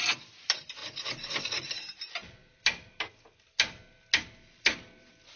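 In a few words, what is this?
metal tools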